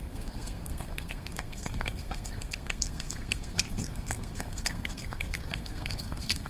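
Calico cat eating a treat from a packet held to her mouth: a faint run of small, irregular mouth clicks from licking and chewing, several a second.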